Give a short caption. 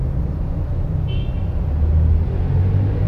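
Steady low rumble of background noise.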